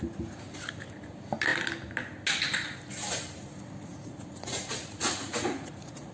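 Hands working a plastic toy capsule and a curled paper insert: scattered clicks and crinkly rustles, with two sharp plastic clacks about one and two seconds in and a burst of paper crinkling just after the middle.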